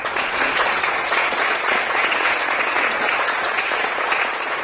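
Congregation applauding: dense, steady clapping that breaks out suddenly.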